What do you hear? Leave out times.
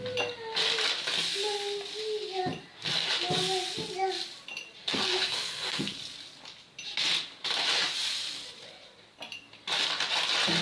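A wire whisk beating semolina batter in a plastic bowl, heard as repeated bursts of swishing and scraping with short pauses between them. Faint voices run in the background.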